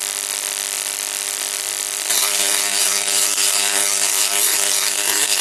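Steady electrical buzz intruding on the audio: a constant drone of many fixed pitches with hiss on top, not changing at all.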